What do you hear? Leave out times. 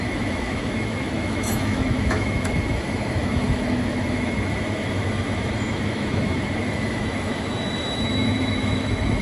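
Oilfield pumpjack (beam pumping unit) running: a steady mechanical hum from its electric motor, V-belt drive and gearbox.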